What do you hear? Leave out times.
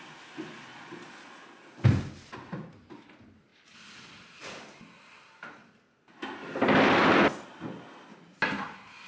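Wooden table and chairs being moved about, scraping and knocking on the floor, with a few sharp knocks.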